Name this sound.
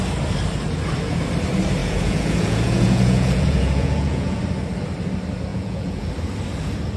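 car engine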